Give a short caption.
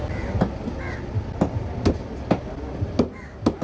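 Knife chopping through a trevally's head and bones onto a wooden board: about eight sharp chops at uneven intervals.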